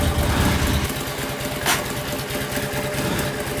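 Harley-Davidson big-twin V-twin engine of a kick-start-only chopper idling steadily. About a second in, the deep low rumble drops away, and a single sharp click comes near the middle.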